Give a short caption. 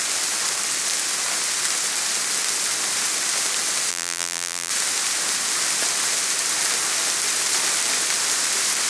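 Soft rain falling steadily, an even hiss of many small drops with no thunder.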